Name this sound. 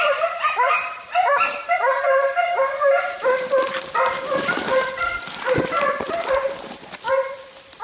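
hound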